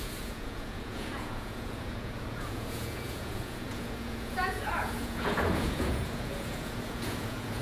新庄子公有零售市場, Xinfeng Township - walking in the traditional market
Walking in the traditional market, vendors peddling, housewives bargaining, and girls gossiping
26 August 2017, ~08:00